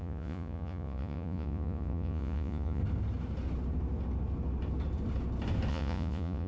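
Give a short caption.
Scania N230UD Enviro400 double-decker bus's five-cylinder diesel engine running as the bus drives along, heard from inside the passenger saloon as a steady low drone with occasional knocks.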